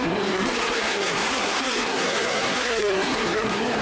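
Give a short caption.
Traxxas Slash 2WD XL5 RC truck driving, heard close up from a camera mounted on the truck. The whine of its brushed electric motor and gears steps and glides up and down in pitch as the throttle changes, over a steady rush of plastic tyres rolling on concrete.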